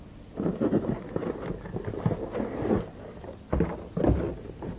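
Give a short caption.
Cardboard rustling as small boxes are lifted out of a cardboard shipping box, with a series of light knocks as they are set down on a wooden workbench.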